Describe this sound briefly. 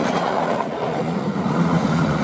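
Passenger train hauled by a diesel-electric locomotive passing at speed, its coaches' wheels clattering over the rails.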